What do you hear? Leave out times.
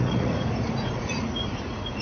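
Narrow-gauge Ffestiniog Railway double Fairlie steam locomotive and its carriages approaching and running past close by.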